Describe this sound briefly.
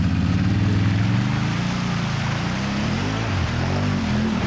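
ATV engine revving in repeated surges, its pitch rising and falling, as the machine churns through deep mud and water, over a steady rush of spinning tyres and splashing.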